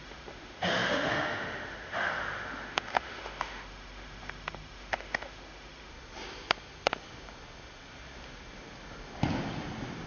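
Heavy breathing of two grapplers sparring on mats: loud hissing exhalations about half a second in, again shortly after, and near the end, with scattered sharp clicks in between.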